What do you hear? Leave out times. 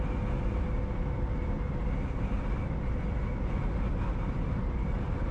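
Semi truck driving at steady speed on the highway: a constant engine drone with road and tyre noise and a steady hum.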